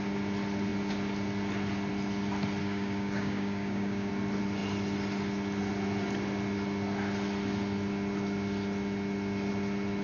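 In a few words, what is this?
electrical hum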